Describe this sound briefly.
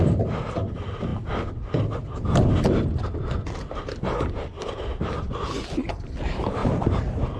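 Footsteps striking and scraping on the steel grating walkways of freight railcars, many quick footfalls with a few heavier landings, over a steady rumble of wind buffeting the microphone.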